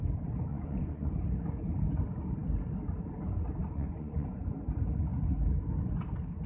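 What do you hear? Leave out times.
Airliner cabin noise: the jet engines run and the plane rumbles steadily as it rolls along the ground. A few faint clicks come through over the rumble.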